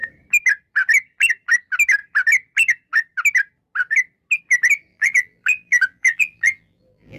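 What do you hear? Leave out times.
Sooty-headed bulbul singing.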